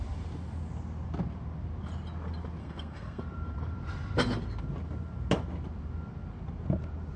Northwest Berkeley, Berkeley, CA, USA - Berkeley - recycling center
recycling center ambience ..... beer bottles recycling worth of $10.46
21 May 2014, ~13:00